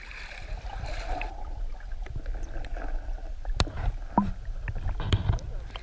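Action camera plunged underwater: the outdoor sound turns muffled about one and a half seconds in, followed by water sloshing and bubbling with sharp clicks and low thumps against the housing.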